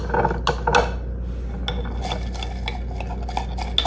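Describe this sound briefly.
Metal spoon clinking and scraping against the rims and insides of glass mason jars while whipped coffee is spooned onto milk, in irregular runs of quick light clicks and scrapes with short pauses.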